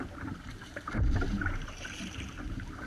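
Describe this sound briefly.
Kayak paddling on choppy water: paddle strokes and water splashing and slapping against the hull of a sit-on-top fishing kayak, with wind buffeting the microphone.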